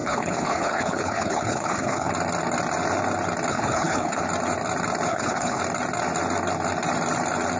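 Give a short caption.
Twin marine engines of an offshore powerboat idling through open through-transom exhaust pipes, a steady loud rumble with an even low pulse. The boat is running out of the water on its trailer, a garden hose supplying the cooling water that spits from the exhausts.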